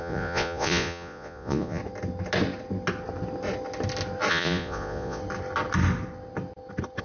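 A flat screwdriver prying a plastic refrigerator door switch out of its housing: an irregular series of clicks, scrapes and knocks of metal tip on plastic, the loudest about five and a half seconds in. A steady hum runs underneath.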